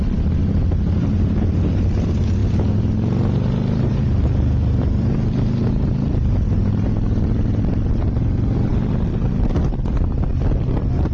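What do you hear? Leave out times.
A column of motorcycles riding at close range, their engines making a steady low drone, with wind buffeting the microphone.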